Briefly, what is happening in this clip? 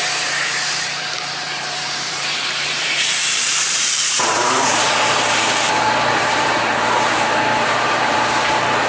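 Ridgid 16-gallon, 6.5-horsepower wet/dry shop vacuum running steadily, its suction hissing through a long hose with a faint whine.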